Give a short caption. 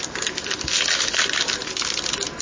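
Plastic shrink-wrap crinkling and tearing as a trading-card mega box is unwrapped and opened, with a few sharp louder rips.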